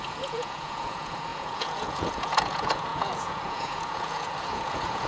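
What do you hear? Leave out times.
Road bicycles rolling on asphalt in a group, heard from a camera mounted on one of the bikes: steady tyre and wind noise.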